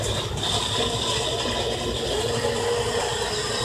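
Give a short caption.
A battery-powered ride-on toy Jeep's electric motor and gearbox running steadily as it drives across grass.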